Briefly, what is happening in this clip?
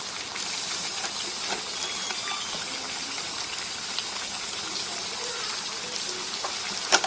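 Mutton and potato pieces sizzling steadily in oil in a metal kadai.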